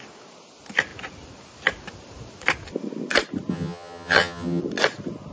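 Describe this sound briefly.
Chef's knife slicing a red bell pepper on a wooden cutting board, the blade knocking sharply on the board about a dozen times at an irregular pace.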